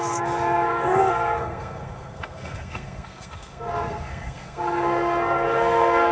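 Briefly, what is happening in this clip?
A horn sounding two long blasts, each a chord of several steady notes.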